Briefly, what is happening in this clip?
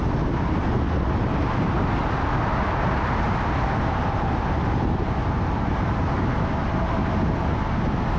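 Steady road noise of a car driving.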